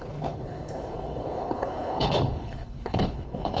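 Skateboard wheels rolling steadily on concrete, then two loud sharp cracks of the board about a second apart, followed by a few lighter clacks.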